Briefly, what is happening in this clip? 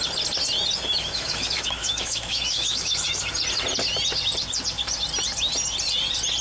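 A flock of common redpolls and American goldfinches calling together, many overlapping high twittering chirps without a break.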